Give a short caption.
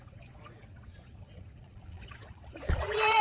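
Shallow water splashing and trickling as a stuffed puppet is dipped and dragged through it by a wading person.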